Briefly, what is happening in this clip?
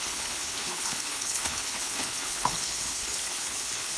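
Courgette and carrot fritters sizzling steadily in shallow oil in a frying pan, with scattered small pops and spits.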